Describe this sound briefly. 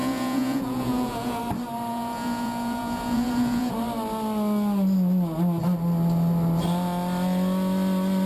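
Race-prepared Toyota Corolla's engine running hard at high revs, heard from inside the stripped cockpit.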